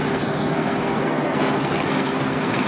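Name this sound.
water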